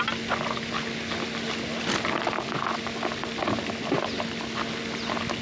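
Hands working damp fishing bait: irregular wet crackles and squishes over a faint steady hum.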